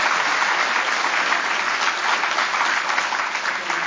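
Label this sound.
audience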